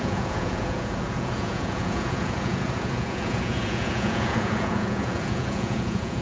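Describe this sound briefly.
A 110cc motorcycle riding along at a steady, low speed, its engine a steady drone under a rush of wind and road noise.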